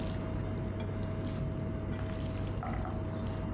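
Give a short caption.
A spatula stirring and tossing cooked noodles with minced meat and grated carrot in a pot.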